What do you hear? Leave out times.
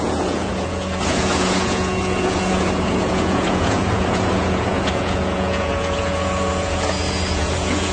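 Grapple crane truck's engine and hydraulic pump running steadily under load as the crane works, with the rustling crunch of loose plastic bottles being dropped and grabbed by the grapple.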